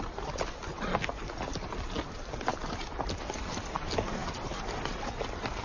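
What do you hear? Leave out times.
Horses' hooves clip-clopping in a quick, irregular run of knocks.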